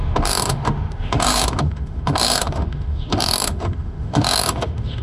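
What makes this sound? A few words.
ratchet wrench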